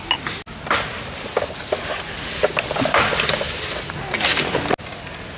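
A spoon knocking and stirring in a cooking pot: scattered light clinks and short rustling strokes, busiest in the middle, as the ground spices are mixed in.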